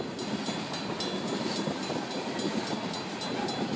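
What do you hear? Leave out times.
Union Pacific mixed freight train rolling fast through a grade crossing: steady rumble and clatter of freight-car wheels on the rails, with the crossing's Safetran mechanical bell ringing.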